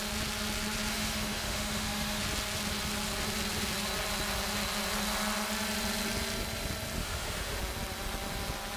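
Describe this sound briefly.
3DR Solo quadcopter's electric motors and propellers humming steadily, recorded by the drone's own onboard GoPro, over a rough low rumble.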